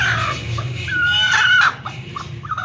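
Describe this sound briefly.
Domestic chickens clucking.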